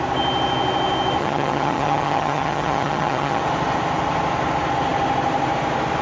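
Yanmar 6AYM-WST six-cylinder marine diesel engine running steadily.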